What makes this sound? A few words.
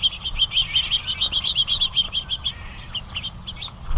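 finch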